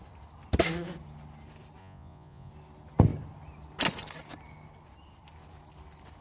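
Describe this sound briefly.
Footballs being kicked one after another.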